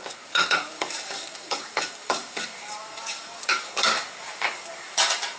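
Wooden spatula scraping and tapping irregularly against a non-stick kadai while whole spices (bay leaves, dried red chillies, whole garam masala) sizzle in hot oil, a tempering being fried.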